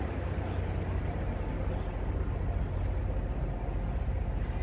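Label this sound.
truck engine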